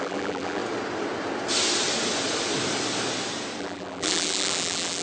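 Routech OIKOS CNC timber beam-processing centre running steadily, with two sudden bursts of hissing air about two and a half seconds apart, each fading over a second or two.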